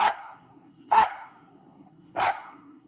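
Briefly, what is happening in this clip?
A West Highland White Terrier barking.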